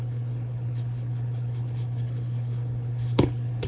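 Seasoning shaken from a shaker onto raw chicken drumsticks in a stainless steel pot, a faint patter over a steady low hum, with two sharp taps near the end.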